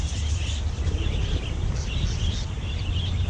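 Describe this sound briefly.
Budgerigars chattering and chirping in an aviary, a busy, broken twitter of many short calls, over a steady low rumble.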